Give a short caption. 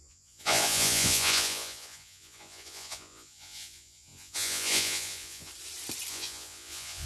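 Oil palm fronds being cut with a long-poled pruning chisel, rustling and crashing in two noisy spells.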